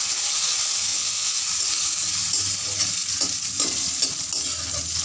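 Curry leaves and mustard seeds sizzling with a steady hiss in hot oil in a kadai, tempering and starting to release their aroma. In the second half a spatula stirs through them with a few short scrapes against the pan.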